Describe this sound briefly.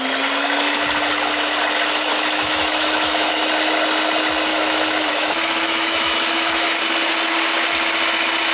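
Electric hand mixer whisking a thin cream, peanut butter and condensed-milk batter.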